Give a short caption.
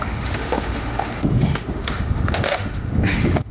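Skateboard popping and slapping down on concrete, with the wheels rolling, in repeated nollie late kickflip attempts; one try ends with the board landing upside down. Wind buffets the microphone throughout.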